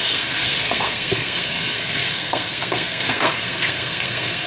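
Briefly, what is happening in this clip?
Shrimp and vegetables sizzling in a frying pan while being stirred with a spatula, which scrapes and taps against the pan now and then, with a few sharp clinks.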